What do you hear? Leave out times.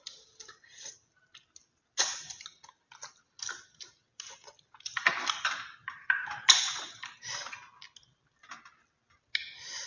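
Eating at a table: chopsticks clicking against a plate and bowl, with chewing and noodle-slurping mouth sounds, in scattered short clicks and smacks.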